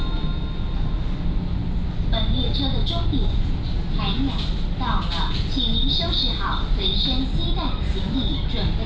Shalun Line, Tainan City - In the carriage
From Bao'an Station to Tainan Station